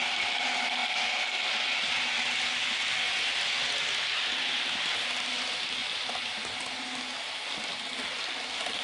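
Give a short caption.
Model trains running on a layout: a steady hiss of wheels rolling on the rails.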